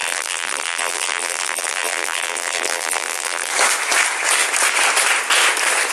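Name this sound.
audience applause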